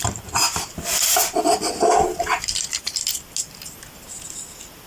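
Small plastic clicks and scrapes from a Transformers action figure as a small plastic wheel is handled and pressed back onto its leg. A brief pitched sound about two seconds in. Quieter after about three and a half seconds.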